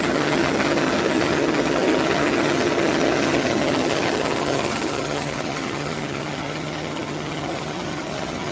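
Steam traction engine running steadily, driving a long flat belt to a prony brake that loads it for a horsepower test. The noise drops a little about four and a half seconds in.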